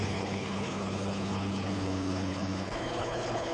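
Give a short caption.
Tractor engine running steadily while pulling a Schuler vertical feed mixer along the barn alley, a constant low hum.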